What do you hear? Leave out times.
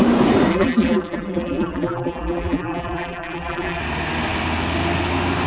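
A Bombardier Flexity 2 tram running past close by on street-running track, with the rumble of wheels on rail and a few faint high wheel squeals.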